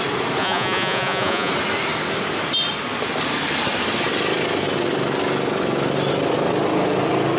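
Steady road traffic noise with motor vehicles passing, growing louder about halfway through, and a sharp click about two and a half seconds in.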